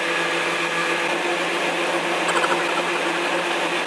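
KitchenAid Heavy Duty stand mixer running steadily, its wire whip beating egg whites into meringue, with an even pitched motor hum. A few quick light clicks about halfway through.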